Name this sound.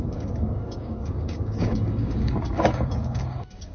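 wrench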